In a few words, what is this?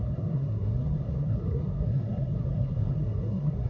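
jet engine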